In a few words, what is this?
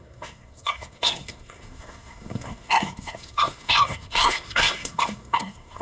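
dog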